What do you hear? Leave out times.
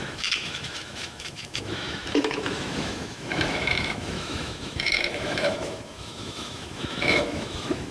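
Square-thread tap being turned by hand through a bronze nut held in a lathe chuck: a scattering of short creaks and metallic clicks as the tap cuts and the tap wrench and chuck are worked round in steps. The cut is getting tight.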